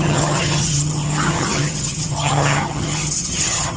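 Hands squeezing and crumbling wet, gritty sand: a gritty crunching and rustling that swells about every two-thirds of a second. A low steady hum runs underneath, strongest in the first second and a half.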